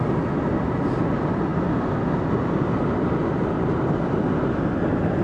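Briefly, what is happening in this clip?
A car driving with steady road and engine noise.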